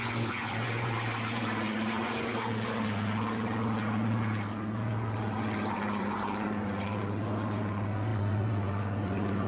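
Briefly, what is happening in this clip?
Rolls-Royce Griffon V12 piston engine of a Spitfire Mk XIX in flight, a steady propeller drone that shifts slightly in pitch as the aircraft banks and climbs away.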